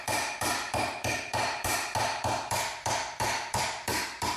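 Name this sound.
hammer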